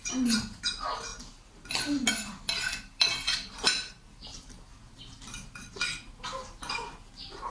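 A metal spoon and fork clinking and scraping against ceramic plates in quick, irregular strokes while noodles are eaten fast, busiest in the first half and sparser after.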